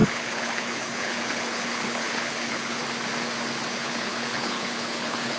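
Heavy thunderstorm rain falling steadily, an even hiss, with a faint low hum underneath and a brief thump just after the start.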